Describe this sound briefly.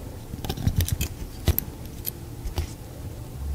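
Small metal clicks and taps of watchmaker's tools on a pocket watch movement, over a low steady hum.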